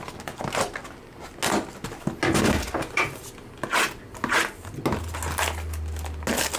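Bowman Chrome hobby box and its wrapped packs being handled as the box is opened: irregular crinkling and rustling of pack wrappers with scrapes and taps of cardboard.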